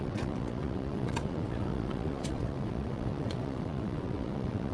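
Steady wind noise on the microphone, with four light, sharp clicks about a second apart as a magnet-fishing rope is hauled up and the muddy magnet comes over the railing.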